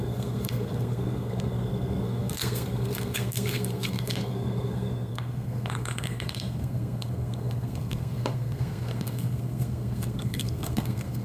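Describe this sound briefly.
Clear slime worked by hand, pressed, stretched and pulled, giving scattered sticky clicks, pops and crackles over a steady low hum.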